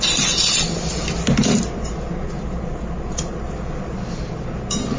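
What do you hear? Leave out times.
Small brass lighter parts and tools clicking and tapping as they are handled and set down on a paper-covered workbench.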